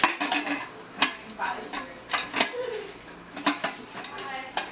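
Metal clinks and clacks of an aluminium stovetop pressure cooker's lid being handled, turned and locked onto the pot, several sharp knocks spaced about a second apart.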